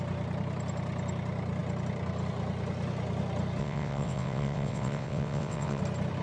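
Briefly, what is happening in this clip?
John Deere tractor's diesel engine running steadily as the tractor drives across rough field ground.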